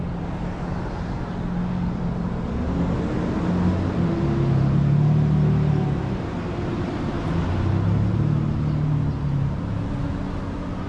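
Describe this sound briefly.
Street traffic.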